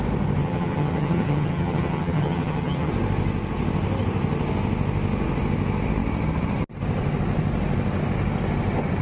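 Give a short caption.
A motor vehicle engine running steadily at close range, a low continuous hum.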